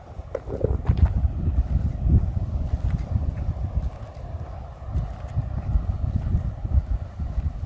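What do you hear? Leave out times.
Footsteps on a sandy path with low wind rumble on the microphone.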